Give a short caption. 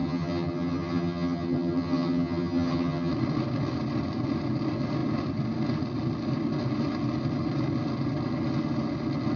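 Old hand-pumped gasoline blowtorch burning at full flame: a steady, low-pitched rushing roar from the burner that holds unchanged throughout.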